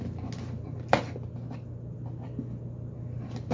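Cardboard shipping box being handled and cut open with a knife: faint scraping and rustling, with one short sharp click about half a second in, over a steady low hum.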